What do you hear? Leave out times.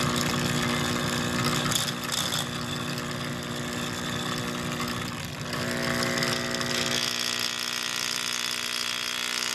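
Altec Lansing foam-surround subwoofer driver being overdriven to destruction, blaring loud distorted sound with steady buzzing tones while its cone flaps.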